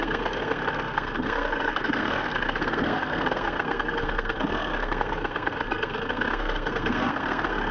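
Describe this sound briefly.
Enduro dirt bike engine revving up and down continuously under load as it is ridden over rough forest ground, with occasional knocks and rattles from the bike.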